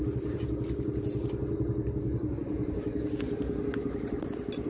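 Diesel engine of a Volvo EC460BLC excavator idling steadily, with one sharp click about four seconds in.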